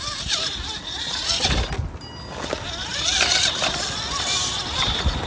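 Redcat Everest-10 electric RC rock crawler whining up and down in pitch as it crawls slowly over rocks, with wind rumbling on the microphone and surging twice.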